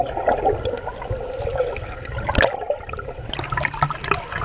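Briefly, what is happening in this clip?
Shallow seawater gurgling and sloshing, heard muffled from just below the surface, with several sharp knocks scattered through it.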